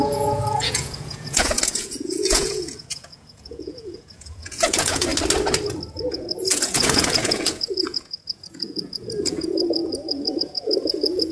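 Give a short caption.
Domestic pigeons cooing, low wavering coos one after another, broken by a few brief bursts of noise.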